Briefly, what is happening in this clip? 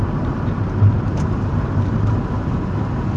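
Car engine and road noise heard inside the cabin while driving slowly: a steady low rumble with a faint constant high tone, swelling briefly a few times.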